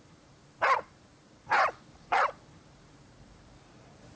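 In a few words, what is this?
dog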